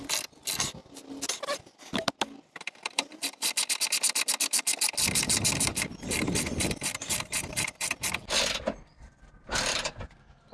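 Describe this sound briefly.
Socket ratchet clicking in long fast runs as the bolts of a metal brace bar under a car are wound in, with metal scrapes and knocks between runs.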